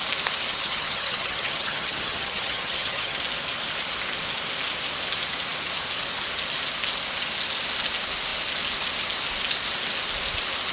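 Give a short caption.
Heavy rain falling steadily: an even hiss of downpour with no thunder.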